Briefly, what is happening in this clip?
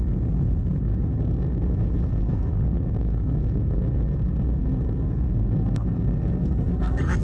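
Car driving along a street, heard from inside the cabin: a loud, steady low rumble of road and engine noise.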